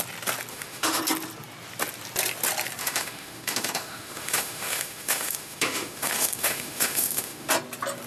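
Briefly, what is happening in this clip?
Handmade metal camping wood stoves and their parts being handled and set down on gravel: irregular clanks and clicks of metal.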